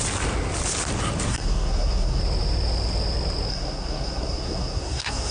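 An insect trilling: a steady high-pitched note that starts about one and a half seconds in and holds. Before it, a few footsteps rustle through dry pine straw and grass, and about five seconds in there is a single soft tick.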